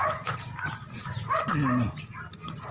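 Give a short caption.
A dog barking several times on and off, over a steady low hum.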